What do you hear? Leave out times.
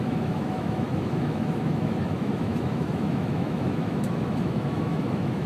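Cabin noise inside an Airbus A319 airliner on final approach: a steady rumble of engines and airflow.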